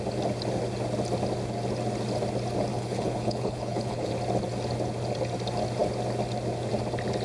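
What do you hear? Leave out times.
Water pouring steadily from a filter return into the fish water, an even splashing wash over a low steady hum that does not change.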